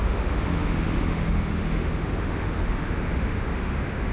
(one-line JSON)
{"title": "Zhongshan N. Rd., Taipei City - on the road", "date": "2014-02-08 15:04:00", "description": "walking on the road, Environmental sounds, Traffic Sound, Motorcycle Sound, Pedestrians on the road, Binaural recordings, Zoom H4n+ Soundman OKM II", "latitude": "25.06", "longitude": "121.52", "timezone": "Asia/Taipei"}